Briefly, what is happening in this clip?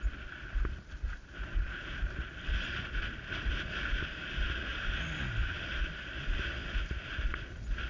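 Wind buffeting the camera microphone.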